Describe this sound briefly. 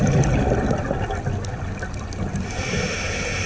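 Underwater sound through a diving camera's housing.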